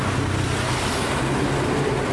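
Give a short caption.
Street traffic.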